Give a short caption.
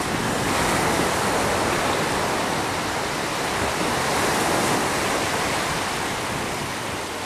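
Ocean surf breaking on a rocky shore and surging through rock channels.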